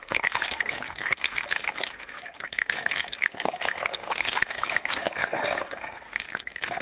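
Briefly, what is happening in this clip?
River water lapping, trickling and splashing close up at the waterline of a rowboat as the oars dip and pull through the water.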